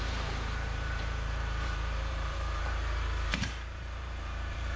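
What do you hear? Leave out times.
Pneumatic brad nailer firing nails into wooden trim.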